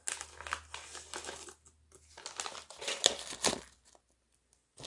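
Plastic snack bag of popcorn crinkling in irregular crackles as a hand reaches in and takes popcorn out, pausing about four seconds in and crinkling again near the end.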